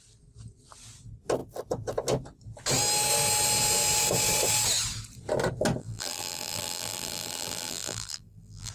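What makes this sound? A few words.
cordless drill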